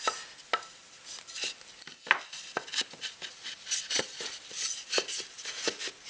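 Light, irregular knocks and clicks of MDF speaker-cabinet panels being handled and shifted against each other on a wooden table, about a dozen taps in all.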